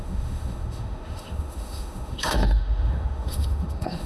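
Excavator cab door being opened by hand: a small click near the start, then one louder clunk about two and a half seconds in.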